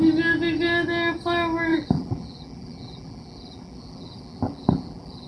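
Crickets chirping steadily, a faint even pulse of high chirps. For the first two seconds a louder steady pitched tone sounds over them and breaks off once. A few sharp pops follow later.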